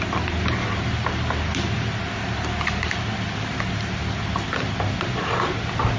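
Scattered light clicks and taps of a small plastic spoon and a metal spoon against plastic bowls of rice, over a steady low hum.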